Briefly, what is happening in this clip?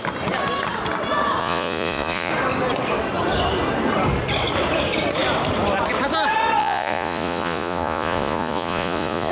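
Badminton doubles play in a busy sports hall: sharp racket strikes on the shuttlecock and court shoes squeaking on the wooden floor, over steady background chatter that echoes through the hall. The squeaks come in short rising-and-falling chirps a few times.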